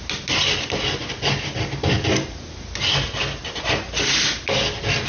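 Graphite stick scratching across drawing paper in faint, irregular strokes as lines are drawn.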